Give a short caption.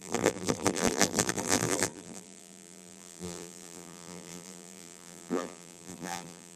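Samsung front-loading washing machine in its spin cycle.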